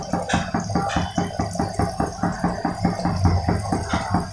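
Pot of water with vegetables heating toward a boil, faintly bubbling in quick, irregular small pops, several a second, over a low steady hum.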